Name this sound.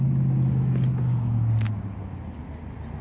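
vehicle engine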